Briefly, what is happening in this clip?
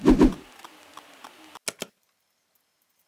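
Small cardboard pieces handled and pressed together on a cutting mat: scattered light clicks.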